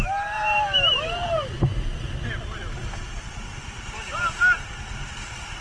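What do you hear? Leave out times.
Whitewater rapids rushing and splashing against an inflatable raft, with wind buffeting the microphone.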